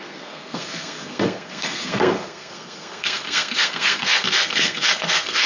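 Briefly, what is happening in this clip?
Two separate knocks.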